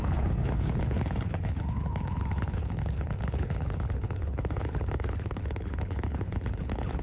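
Rocket launch: the engines' loud, steady low rumble with dense crackling, easing slightly as the rocket climbs. A short whistle-like cry rises over it about two seconds in.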